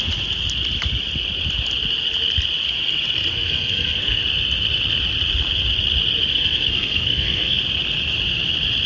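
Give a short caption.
A steady, high-pitched night chorus of small calling animals, holding at one pitch without a break, with wind rumbling low on the microphone.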